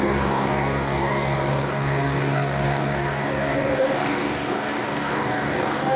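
Tractor diesel engine running steadily with a low drone that weakens about halfway through.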